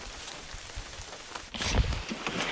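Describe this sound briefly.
Heavy rain falling steadily.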